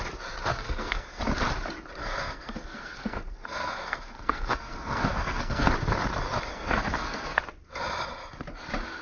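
Trek Slash 7 full-suspension mountain bike riding fast down a steep dirt trail: a constant uneven clatter of tyres over loose soil, stones and roots and of the bike's chain and frame, with the rider's heavy breathing. The noise drops briefly a few times near the end.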